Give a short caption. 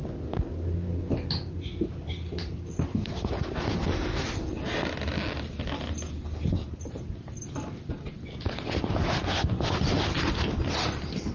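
Kittens playing among cardboard scratchers and toys: irregular scratching, rustling and light taps from their paws on cardboard and carpet.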